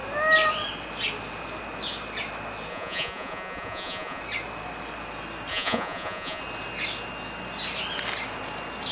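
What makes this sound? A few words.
cat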